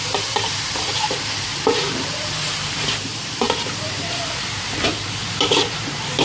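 Bitter melon and shredded fish stir-frying in a metal wok: a steady sizzle, with a metal spatula scraping and knocking against the pan at irregular moments, several times near the end.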